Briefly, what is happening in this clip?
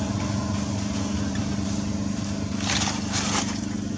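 A steady low mechanical hum.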